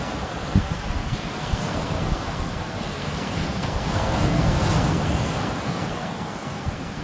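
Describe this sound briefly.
Sea waves breaking and washing onto a pebble beach, the surf swelling and ebbing with each wave. Wind buffets the microphone throughout.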